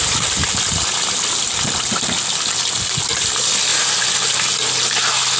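Raw chicken pieces sizzling in hot oil in a metal karahi, just added and starting to sear, while a metal spoon stirs them, scraping and clicking against the pan a few times.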